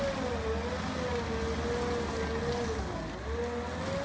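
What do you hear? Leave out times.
Cat 308E2 CR excavator driving a hydraulic stump grinder that is cutting a tree stump down into wood chips. The sound is a whine that keeps rising and falling in pitch, over a low engine drone.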